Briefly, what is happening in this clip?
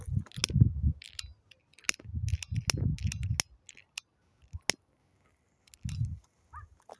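Footsteps on rocky ground with dry grass: irregular crunching, sharp clicks and low thumps in short clusters.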